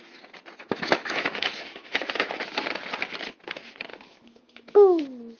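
Paper rustling and crinkling as printed instruction sheets and packing paper are handled and pulled about. Near the end a voice gives one short sound that falls in pitch.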